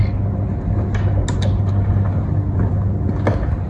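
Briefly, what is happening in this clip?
Home-built electric go-kart creeping slowly over a concrete driveway: a steady low motor hum with a few scattered clicks and knocks.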